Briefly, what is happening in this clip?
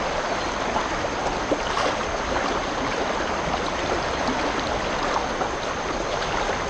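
Flood-swollen river running fast: a steady rushing of muddy water around a person wading waist-deep.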